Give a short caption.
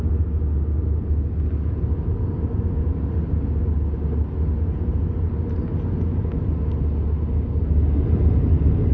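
Jet airliner cabin noise in flight: a steady low rumble of the engines and airflow heard from a window seat over the wing, with a faint steady whine.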